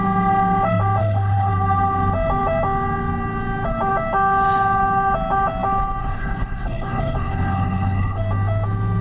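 Fire engine's two-tone siren heard from inside the cab, switching back and forth between two pitches, over the truck's diesel engine running. A brief hiss about halfway through.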